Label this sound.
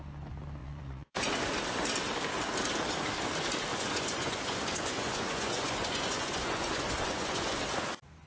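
hail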